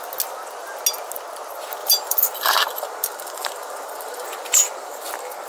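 Irregular metallic clinks and clicks of a ratchet and long extension working the 12 mm bolts of the engine-to-intake bracket loose, with a burst of the loudest clinks about two and a half seconds in.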